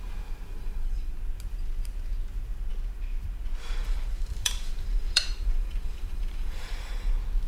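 A metal spoon clinks against a ceramic bowl, two sharp ringing clinks close together about halfway through, with a few fainter taps earlier, over a steady low hum.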